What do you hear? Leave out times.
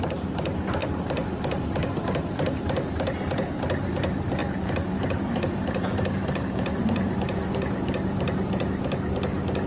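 Dough-ball cutting and rolling machine running, with a fast, even mechanical clatter over a steady hum.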